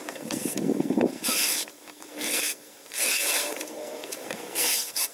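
Four short scraping strokes with light clicks and knocks in between, from hand work on a wooden timber on the ground.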